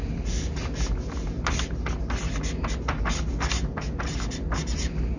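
Felt-tip marker drawing and writing on chart paper pinned to a wall: a run of short, quick scratching strokes.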